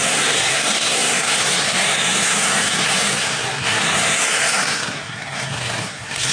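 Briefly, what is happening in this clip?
Lifted home-built mud truck's engine revving hard through open exhaust stacks, its pitch rising and falling as the tires churn through the mud pit.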